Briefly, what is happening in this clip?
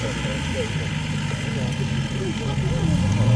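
Off-road 4x4 engines running.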